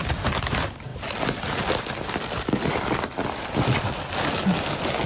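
Crumpled newspaper and plastic air-pillow packing rustling and crinkling as hands rummage through a cardboard box, a dense run of irregular crackles.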